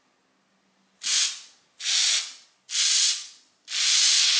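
Aerosol spray can hissing through a thin straw nozzle in four bursts, the first three short and the last one longer, as it sprays foam onto a rusted vise joint.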